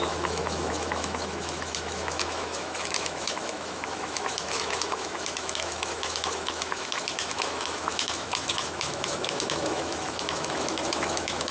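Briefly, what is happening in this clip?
Mixing stick clicking and scraping against a clear plastic mixing cup as epoxy resin is stirred: a quick, irregular run of sharp clicks.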